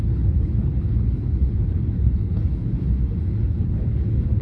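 Steady low rumble of engine and airflow noise inside the cabin of a Boeing 737-800 in flight.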